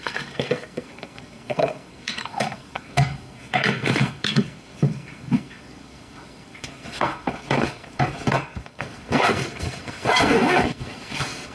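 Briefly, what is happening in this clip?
Handling sounds from packing drinks on a kitchen counter: clicks and knocks of plastic bottles and their screw caps set down and closed.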